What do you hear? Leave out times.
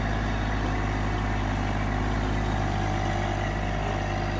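Massey Ferguson GC1710 compact tractor's diesel engine running steadily.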